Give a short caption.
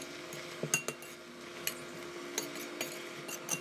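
Metal slotted spatula stirring water spinach in a stainless steel wok, clinking and scraping against the pan in irregular taps.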